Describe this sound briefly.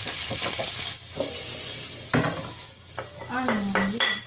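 Chopped aromatics sizzling in oil in a nonstick frying pan while a wooden spatula stirs and scrapes them.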